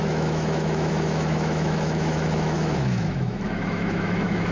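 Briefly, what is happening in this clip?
TimberKing 2020 sawmill's diesel engine running the band blade, still warming up after a cold start in below-freezing weather.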